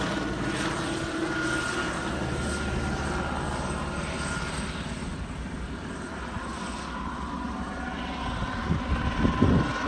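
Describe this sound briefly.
Helicopter circling overhead: a steady rotor and engine drone that slowly swells and fades.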